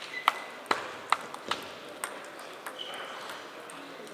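Table tennis ball bouncing: sharp clicks with a brief ringing, about half a second apart through the first second and a half, then a few fainter ones, over quiet hall hush.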